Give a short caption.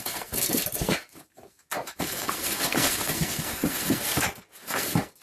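Clear plastic wrap crinkling and rustling as it is pulled off a boxed steel table, mixed with cardboard packing being handled and scraped.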